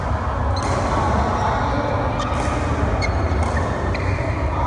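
A steady low hum from the badminton hall, with a few short squeaks and ticks from players' court shoes on the court mat.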